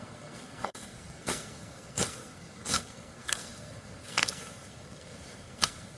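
A series of sharp knocks or chops, about eight of them at an uneven pace of roughly one every half second to second, starting about half a second in.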